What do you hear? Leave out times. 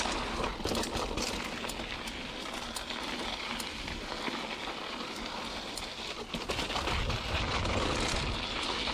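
Mountain bike riding down a trail.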